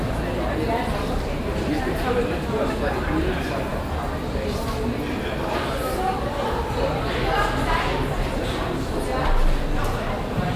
basel, dreispitz, shift festival, steg vor ausstellungshalle
soundmap international
social ambiences/ listen to the people - in & outdoor nearfield recordings